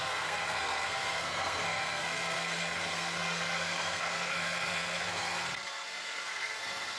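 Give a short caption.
A compact vertical slow juicer's motor runs steadily while juicing cucumber, pineapple and apple, a continuous hum with a whine.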